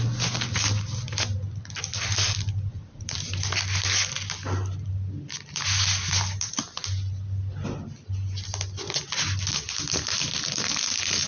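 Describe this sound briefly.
Crinkling and tearing of a chocolate bar wrapper being handled and opened, in irregular bursts with short pauses between them.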